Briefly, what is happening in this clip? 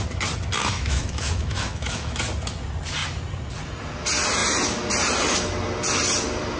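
Aerosol spray can sprayed in about ten short hissing bursts onto a new drilled and slotted brake rotor.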